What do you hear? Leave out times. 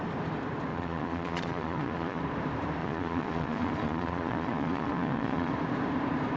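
Steady road and tyre noise heard inside a car cruising on a concrete freeway, with a few sharp clicks.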